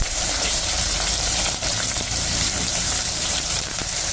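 Chopped onions frying in hot oil with whole spices in a kadai: a steady sizzling hiss. One sharp knock about a third of half a second in.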